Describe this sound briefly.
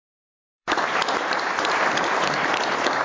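Audience applauding, many hands clapping together.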